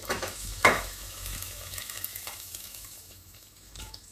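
Silicone spatula scraping and stirring fried okra in a nonstick wok, with two strokes in the first second, the second louder, over a faint sizzle of hot oil. Near the end the okra is tipped out of the wok into a pan of gravy.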